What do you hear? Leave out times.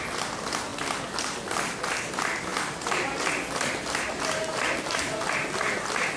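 Audience applauding.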